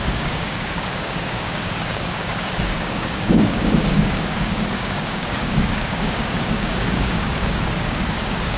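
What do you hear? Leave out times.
Steady rain with rolling thunder.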